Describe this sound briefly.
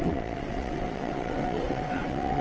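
Kintetsu 6400 series train's SiC VVVF inverter and traction motors whining as the train accelerates, the tone rising steadily in pitch, over the rumble of the wheels on the rails.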